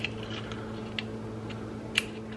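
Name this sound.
plastic dome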